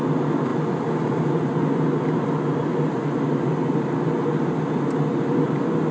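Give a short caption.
Steady roar of an Airbus airliner's engines and airflow heard inside the passenger cabin while the aircraft descends for landing.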